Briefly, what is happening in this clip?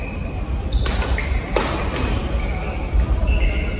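Badminton rally in a sports hall.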